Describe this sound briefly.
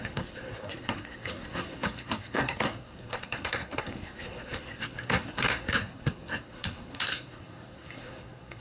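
Irregular light clicks and taps of a mini Phillips screwdriver backing out the four small screws that hold a laptop's hard-drive caddy. The screws are set down on the Dell Inspiron 5758's plastic bottom case.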